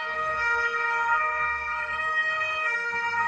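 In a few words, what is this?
police siren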